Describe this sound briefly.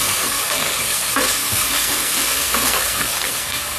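Sliced onions and green chillies sizzling in hot ghee and oil in a pressure cooker, stirred with a wooden spatula that scrapes and knocks lightly against the pot a few times.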